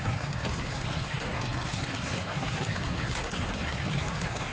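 Chicken deep-frying in oil at about 175 °C, the first fry of a double fry: a steady sizzle thick with fine crackles, over a low hum.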